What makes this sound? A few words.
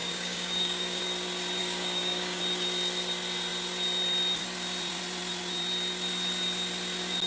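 pressure washer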